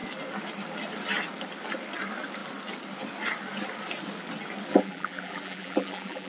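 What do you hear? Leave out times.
Chicken pieces frying in coconut oil in a pan: a steady sizzle, with a few sharp clicks scattered through it as the pieces are turned.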